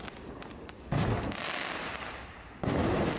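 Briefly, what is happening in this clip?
A 500-gram, 12-shot consumer fireworks cake (Absolute Power) firing its shots one after another.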